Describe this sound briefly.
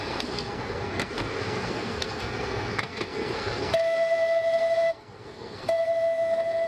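Narrow-gauge electric tramcar running along its track: a steady hum that rises slightly in pitch, with scattered clicks of the wheels over the rail. Late on.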